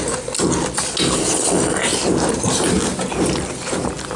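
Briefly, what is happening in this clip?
Several people biting and chewing pieces of watermelon close to the microphone: wet mouth noises and short crisp crunches.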